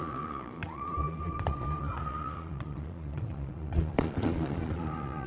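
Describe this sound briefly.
Fireworks going off.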